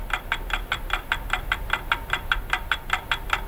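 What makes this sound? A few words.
ticking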